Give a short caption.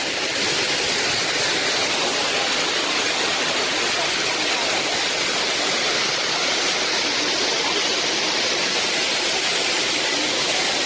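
Waterfall pouring down a mossy rock face.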